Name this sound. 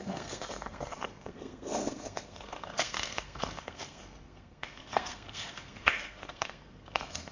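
book pages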